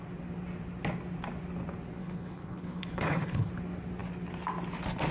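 Clear plastic clamshell blueberry box being handled and opened by hand: a few sharp plastic clicks and crackles, the loudest just after two and a half seconds in and again near the end, over a steady low hum.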